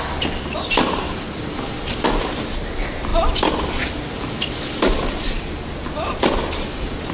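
Tennis rackets striking the ball back and forth in a baseline rally, about six sharp hits roughly a second and a half apart.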